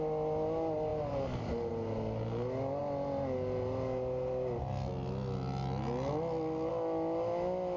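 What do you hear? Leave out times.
Can-Am Maverick X3's turbocharged three-cylinder engine driven hard, heard from inside the cab. The revs rise and fall over and over as the throttle is opened and let off, with a faint steady high whine underneath.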